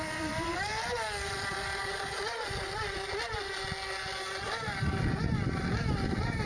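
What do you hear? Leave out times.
Small radio-controlled jet boat's electric motor and jet pump whining at a high pitch, the pitch rising and dipping over and over as the throttle is worked.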